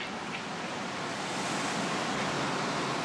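A steady rushing noise with no distinct tone, growing louder from about a second in and holding there.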